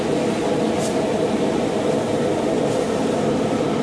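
Lit blacksmith's forge running with a steady rushing noise, without any hammer strikes or clanks; a faint click about a second in.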